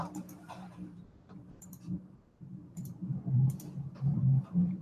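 A few sharp, faint computer mouse clicks spaced out over a steady low hum, as presenter controls are switched on a video call.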